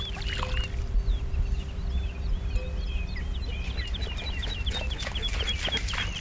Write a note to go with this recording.
Phonography composition which describes Polish (Mazovia Province) rural soundscape.